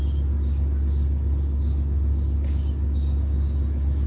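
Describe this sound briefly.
An 8 kVA Isuzu generator running steadily, a deep, even rumble.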